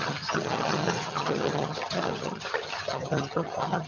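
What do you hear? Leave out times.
Bare feet splashing and sloshing through shallow water in a bathtub, in bursts with quiet gaps.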